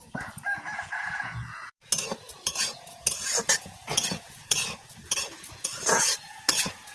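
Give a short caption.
Spatula scraping and tapping against a metal karahi as vegetables and greens are stirred while they fry, over a low sizzle.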